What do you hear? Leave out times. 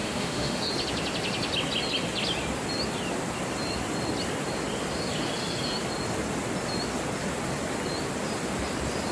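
Shallow river rushing over stones, a steady even noise. Over it, birds sing.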